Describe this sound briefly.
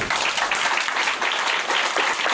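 Audience applauding.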